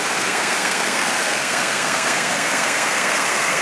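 Shallow creek water running over rocks and low rock ledges: a steady, even rush of rippling water.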